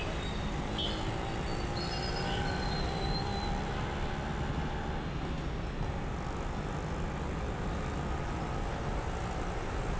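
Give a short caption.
City road traffic: a steady rumble of engines and tyres.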